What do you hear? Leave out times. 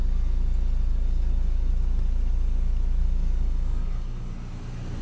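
American Standard Heritage 13 heat pump outdoor unit running in heat mode just out of defrost.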